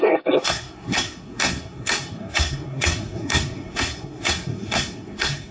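Mechanical pyramid metronome ticking steadily, about two clicks a second, as its pendulum swings. A brief wavering voice-like sound is heard in the first half second, before the ticking starts.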